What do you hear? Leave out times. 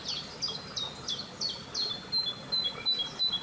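Songbirds singing over the faint steady murmur of a small forest stream.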